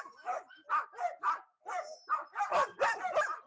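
Sled dogs barking and yipping over and over, several calls a second with a brief lull midway, as they are harnessed and hooked up before a run.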